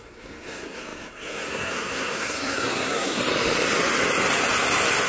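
A Diwali firework burning with a steady hiss, like a fountain or ground spinner throwing sparks. It grows louder for several seconds and starts to die down at the very end.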